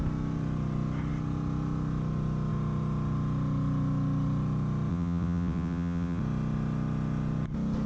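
A steady, low machine hum at one constant pitch, unchanging throughout, with a brief dropout about three-quarters of the way through.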